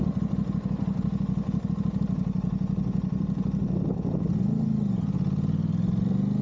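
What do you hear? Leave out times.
Aprilia RS660's parallel-twin engine through a Mivv Delta Race exhaust while riding.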